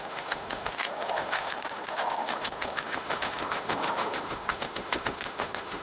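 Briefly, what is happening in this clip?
Footsteps crunching along a hiking trail: a rapid, irregular series of crunches and clicks.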